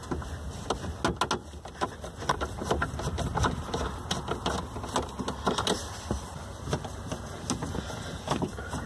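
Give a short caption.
Scattered clicks and ticks of a screwdriver driving screws into a plastic lower dash panel.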